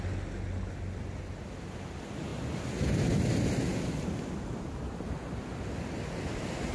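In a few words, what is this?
waves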